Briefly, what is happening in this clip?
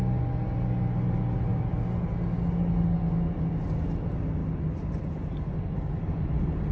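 Car driving steadily along a road: a constant low engine hum over tyre and road rumble.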